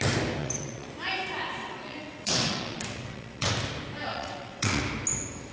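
A volleyball being hit back and forth: four sharp smacks of hands and forearms on the ball, one to two seconds apart, each ringing on in the echo of a large gym.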